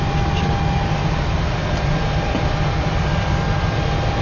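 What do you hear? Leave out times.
Steady cockpit noise of a Boeing 737 on the ground with the APU running and systems powered.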